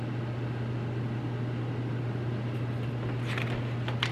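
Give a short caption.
Steady low electrical or ventilation-type room hum.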